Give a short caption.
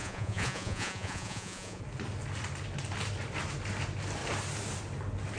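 Plastic film wrapping a new mattress rustling and crinkling as the mattress is shifted and pushed upright, with a steady run of sharp crackles and occasional dull thumps.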